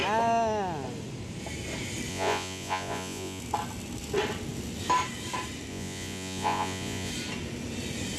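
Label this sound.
steel plate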